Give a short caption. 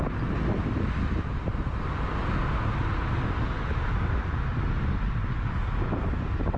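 Wind buffeting an action camera mounted on the outside of a moving car, over a steady rumble of tyre and road noise.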